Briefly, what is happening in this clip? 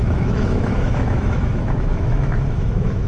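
Wind buffeting a handheld camera's microphone outdoors.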